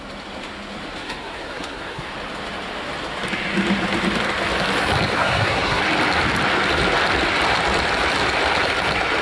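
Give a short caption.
Hornby OO-gauge HST model train running along the track.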